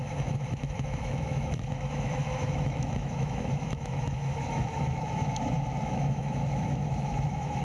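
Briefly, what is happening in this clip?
Steady vehicle running noise from a ridden two-wheeler: a constant low hum with a higher whine that slowly rises and falls in pitch as the speed changes.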